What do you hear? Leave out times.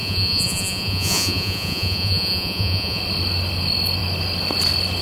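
A steady high chorus of night insects, crickets among them, with footsteps moving through leaf litter and undergrowth and a few sharp snaps.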